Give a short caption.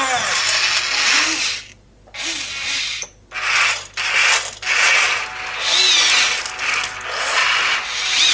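Electric drive and hydraulic-pump motors of a 1:14 RC wheel loader, with their gearboxes, whining in a string of short runs broken by brief pauses. The whine glides up and down in pitch with the throttle as the loader drives and works its bucket.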